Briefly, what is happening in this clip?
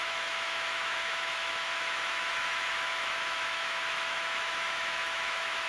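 The electric motor and propeller of a HobbyZone Super Cub RC plane run at steady cruise throttle: a steady whine over loud rushing airflow, picked up by the onboard camera.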